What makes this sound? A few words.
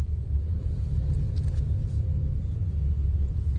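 bus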